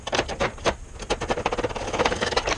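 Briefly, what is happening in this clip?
Hobby knife blade scraping old sticker remains off a hard plastic toy playset: faint, irregular scratches and clicks.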